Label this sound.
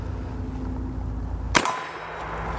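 carbine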